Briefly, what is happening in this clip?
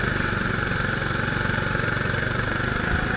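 Rental go-kart's small petrol engine being driven on a lap. Its pitch rises several times as it accelerates out of corners and drops back between them, with a few sharp knocks from the kart.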